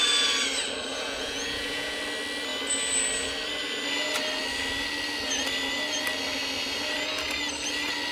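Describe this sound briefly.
Electric hydraulic pump of a Kabolite 336 RC excavator whining steadily as the arm and bucket dig. Its pitch dips briefly now and then as the load comes on.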